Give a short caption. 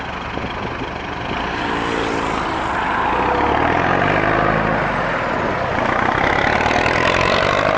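Mercedes-Benz 710 light truck's diesel engine pulling away and driving past.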